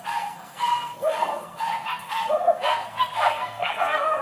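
A group of small dogs barking and yapping over one another, short barks coming several times a second.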